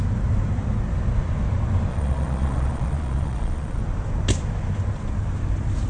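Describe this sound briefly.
Wind buffeting the microphone, an uneven low rumble, with a few clicks and clinks of hand tools and fittings being handled.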